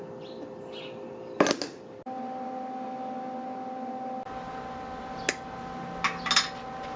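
A few sharp metallic clicks and clanks as steel parts are handled and set in place, over a steady low hum. Birds chirp faintly near the start.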